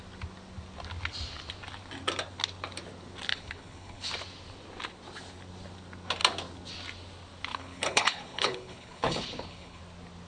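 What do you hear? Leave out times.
A steady low hum, with scattered short clicks and light knocks throughout.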